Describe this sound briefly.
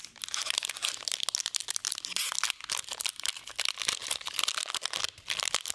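Foil Pokémon trading-card booster pack (Sun & Moon Celestial Storm) crinkling and tearing as it is opened by hand: a dense, unbroken crackle.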